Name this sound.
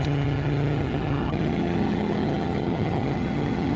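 motorcycle engine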